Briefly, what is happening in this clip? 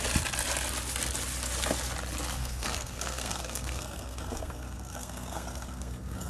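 Plastic bag rustling and crinkling continuously as it is carried.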